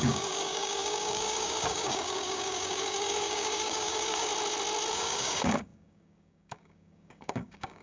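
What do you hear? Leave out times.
The motor and gear drive of a radio-controlled Mustang car whine as it drives, heard from on board, the pitch rising and falling with the throttle.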